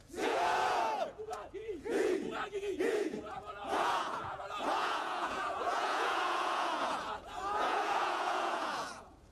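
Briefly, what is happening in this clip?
A large massed troop of soldiers shouting a yel-yel, a unit chant, in unison: many male voices bellowing loud rhythmic phrases with brief pauses between them.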